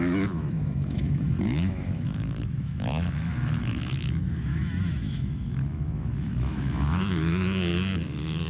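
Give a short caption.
Several motocross dirt bikes racing around a dirt track, their engines revving up and dropping back in pitch again and again as they accelerate, shift and pass, often more than one bike heard at once.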